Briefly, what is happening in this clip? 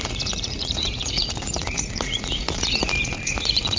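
Wood fire crackling with irregular sharp pops.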